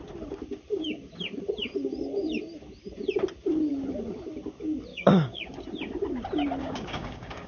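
Domestic pigeons cooing over and over, low rolling coos overlapping with a few short high chirps. A sharp knock comes about five seconds in, and wings flap near the end.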